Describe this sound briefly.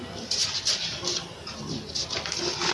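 A sheet of craft paper being handled and shifted on a tabletop, rustling and crackling in short bursts, with a few light taps of small tools on the table.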